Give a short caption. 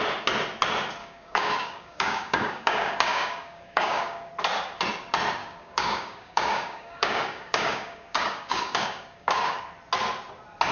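Wooden muddler pounding ice cubes and lime in a small cup, crushing the ice with repeated sharp knocks.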